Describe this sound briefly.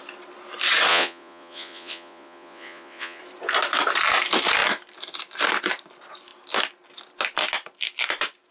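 Packing tape being peeled and ripped off a cardboard shipping box.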